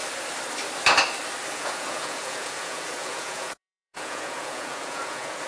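Beef, cauliflower and carrots sizzling and hissing in a steel wok on a gas wok burner just after water and cooking wine are added. A metal ladle clanks against the wok right at the start and once more about a second in. The sound cuts out for a moment about three and a half seconds in.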